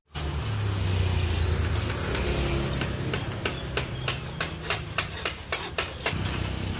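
An engine idles with a low, steady hum. From about three seconds in comes a quick run of about ten sharp knocks, roughly three a second, from work on a bamboo frame.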